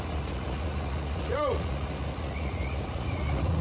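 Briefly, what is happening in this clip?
Rear-loader garbage truck running.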